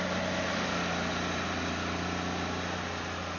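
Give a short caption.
JCB Fastrac tractor's diesel engine running steadily under load while towing a wide air drill.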